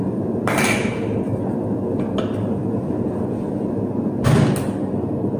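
Kitchen items being handled on a counter over a steady low hum. There is a short clatter about half a second in, a couple of faint clicks, and a sharper double knock around four and a half seconds in, the loudest sound.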